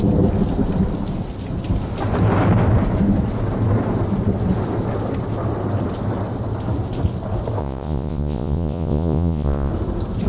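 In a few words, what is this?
thunderstorm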